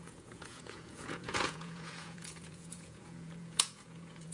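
Soft rustling and crinkling of a clear acetate sheet in a paper frame as it is lifted and handled, with one sharp click nearly four seconds in.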